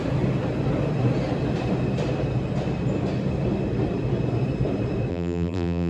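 NYC subway 2 train of R142 cars moving along the platform: a loud, steady rumble of wheels and motors with a faint steady high whine and a few sharp wheel clicks over the rail joints.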